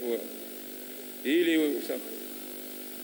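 Two short snatches of indistinct speech, the second louder, over a steady hum.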